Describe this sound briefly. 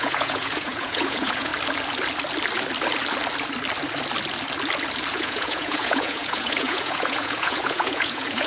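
Shallow stream water running fast over rocks, a steady rushing and splashing babble.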